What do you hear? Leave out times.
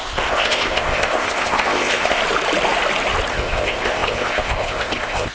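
Shallow stream water running over rocks, a steady rush that jumps in loudness at a few abrupt cuts.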